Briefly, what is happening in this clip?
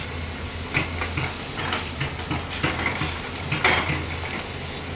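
Sany excavator's diesel engine running at a steady low idle, with scattered metallic clinks and scrapes over it.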